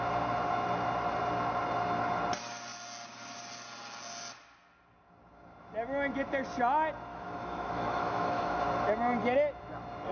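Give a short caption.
Large Tesla coil firing its arcs onto a handheld external drive.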